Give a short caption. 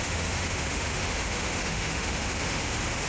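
Parked intercity coach's engine idling, heard from right at the back of the bus as a steady low rumble under a wide hiss.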